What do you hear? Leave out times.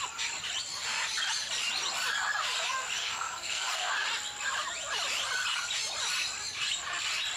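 A large mixed flock of parrots and macaws squawking and chattering, many short calls overlapping without a break.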